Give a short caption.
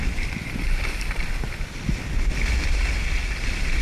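Skis sliding over snow with a steady hiss, while wind buffets the microphone in low, uneven gusts.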